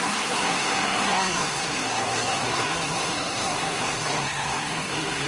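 A priest's slow, sustained liturgical chant, the pitch drifting gently up and down, over a steady hiss.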